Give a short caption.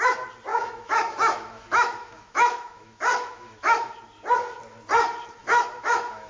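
Medium-sized black-and-tan dog barking.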